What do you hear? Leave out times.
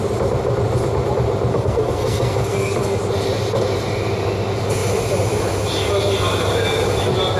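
Running noise heard inside the passenger cabin of a JR East 185-series electric train under way.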